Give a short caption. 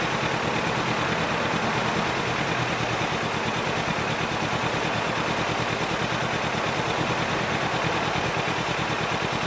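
Kawasaki Ninja 300's parallel-twin engine idling steadily, heard close through a camera bolted to its fuel tank.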